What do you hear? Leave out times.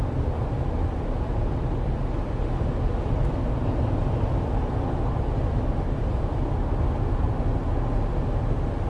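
Steady low rumble of a car driving, heard from inside the cabin: engine and road noise.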